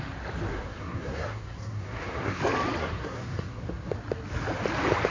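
Small waves of a calm sea lapping at the shoreline, the wash swelling twice, with a run of quick light clicks in the second half and a low rumble of wind on the microphone.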